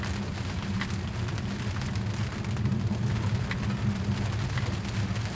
Isleornsay, Skye, Scotland, UK - Waiting Out a Storm: Anchored (Part 2)
Recorded with a pair of DPA 4060s and a Sound Devices MixPre-3
7 July 2019